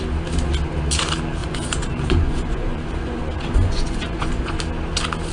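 2017 Fleer Ultra Spider-Man trading cards being flipped through by hand, one card slid off a stack after another, with soft swishes and light card-on-card clicks over a faint steady hum.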